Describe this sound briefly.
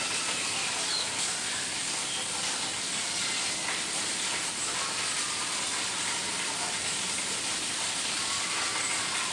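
Steady low hiss of outdoor background noise, with a few faint, brief high tones.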